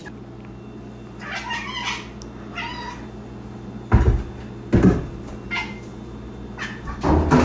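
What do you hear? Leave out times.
White cockatoo screaming.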